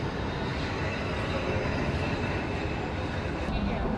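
Steady low rumble of a passing vehicle, with a faint high whine through the middle of it.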